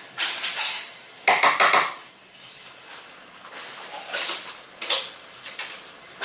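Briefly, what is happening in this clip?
Scattered clicks, taps and knocks from a vanilla extract bottle and a teaspoon being handled: the bottle is capped and set down on the countertop.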